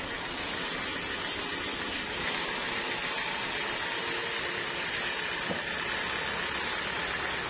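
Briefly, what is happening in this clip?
Band sawmill cutting lengthwise through a large teak log: the saw runs with a steady, even noise as the blade works through the wood.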